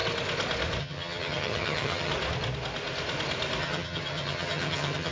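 Diesel engine of a hot stock pulling tractor idling with a steady, pulsing rumble and a knocking beat, the tractor at rest on the sled at the end of its pull.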